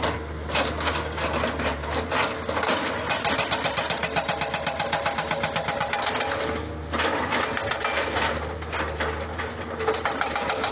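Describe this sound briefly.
Hydraulic breaker hammer on a Komatsu PC220 excavator pounding rock in rapid repeated blows, over the steady run of the excavator's diesel engine.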